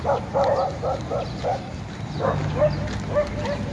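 A dog barking repeatedly in short, quick barks, in two runs with a brief pause between them.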